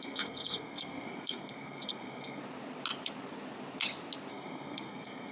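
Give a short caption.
Small metal parts of a disassembled Kizer Apus folding knife (washers, pins, bearing washer) clicking and clinking as they are handled and set down on a cutting mat: a scatter of short sharp ticks.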